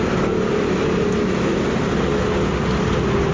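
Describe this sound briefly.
Steady street traffic noise of a busy road, with a few faint tones from passing vehicles.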